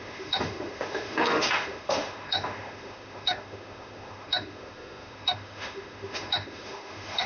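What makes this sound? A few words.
clock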